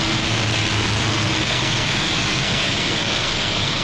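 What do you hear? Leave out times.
Diesel-electric locomotive passing close by, its engine's low steady drone under loud wheel-on-rail noise.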